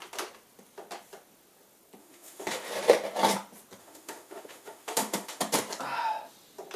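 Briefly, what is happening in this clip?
A knife slitting the packing tape on a cardboard parcel, with the cardboard scraping and crackling in irregular bursts.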